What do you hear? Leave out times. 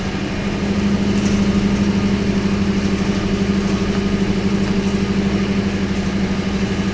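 The V8 diesel engine of an Isuzu Cubic KC-LV280L city bus running hard at speed, heard from inside the bus with road noise.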